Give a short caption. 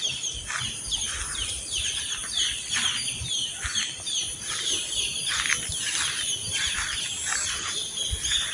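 Birds chirping faintly.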